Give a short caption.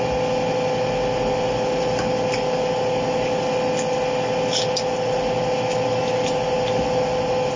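Steady electrical hum.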